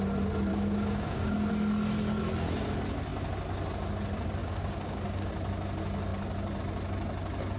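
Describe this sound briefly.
Diesel engines of a CAT 305E2 mini excavator digging and a Mitsubishi Fuso dump truck, running together in a steady hum.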